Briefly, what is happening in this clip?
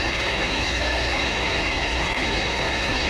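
Steady hiss of AM radio static.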